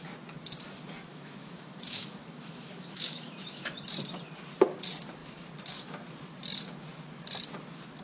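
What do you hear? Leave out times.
Hand socket ratchet clicking as it turns and loosens the oil filter housing cap on a BMW E90's engine.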